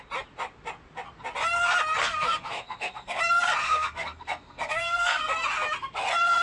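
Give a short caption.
Chickens clucking and calling over and over, in short runs of calls with brief pauses between them.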